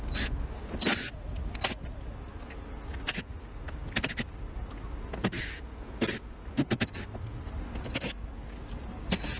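Scattered sharp metallic clicks and clanks from tools and parts being handled at a car's front wheel hub and brake caliper, irregularly spaced, over a steady low rumble.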